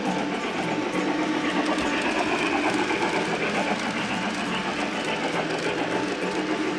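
Model train's passenger cars and caboose rolling along the track, a steady rattle and clatter of wheels on rail that grows a little louder for a few seconds in the middle as the cars pass closest.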